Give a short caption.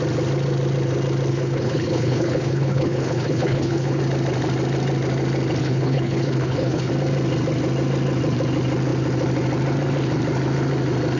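2004 Yamaha F150 four-stroke outboard motor, a 2.7-litre inline four, idling steadily with its cowling off.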